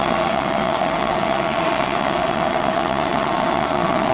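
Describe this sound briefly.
Large Massey Ferguson tractor's diesel engine running steadily while it pulls a seed drill at low speed.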